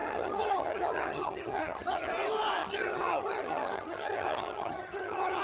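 A group of men shouting and yelling over one another in a scuffle, many voices at once with no break.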